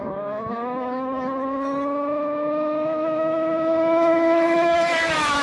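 Racing boat's engine at full throttle, climbing in pitch as the boat closes in, then dropping in pitch with a rush of spray noise as it passes about four and a half seconds in.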